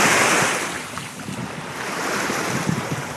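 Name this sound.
waves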